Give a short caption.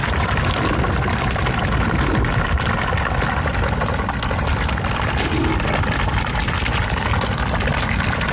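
Water splashing and trickling steadily, with many small clicks through it.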